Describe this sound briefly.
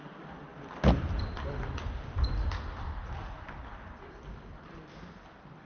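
Table tennis balls clicking off bats and tables in a large sports hall, with scattered clicks throughout.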